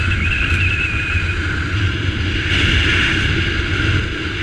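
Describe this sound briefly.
Wind buffeting a helmet-mounted action camera's microphone while skiing downhill, with the skis hissing and scraping over groomed snow.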